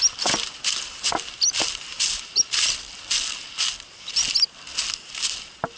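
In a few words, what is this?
footsteps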